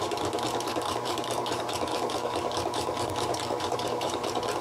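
Buchi Rotavapor R-200 rotary evaporator's rotation drive running at high speed, close to its 280 rpm maximum: a steady mechanical whir with rapid, even ticking.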